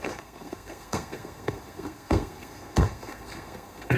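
Knocks and clicks from handling a tall canister of coated peanuts, its lid pressed on: about four separate short knocks, the loudest two a little past halfway.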